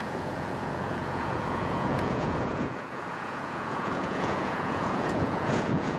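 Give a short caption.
Diesel semi trucks pulling trailers past at low speed, engines running with tyre noise on the pavement. The sound changes abruptly a few times where one clip cuts to the next.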